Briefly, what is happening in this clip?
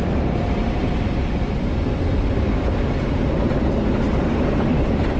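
Vehicle driving steadily on a forest road: continuous tyre and engine rumble with faint scattered ticks and rattles.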